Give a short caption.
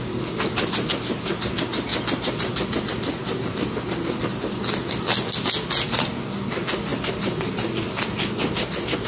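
Guinea pig chewing green bell pepper.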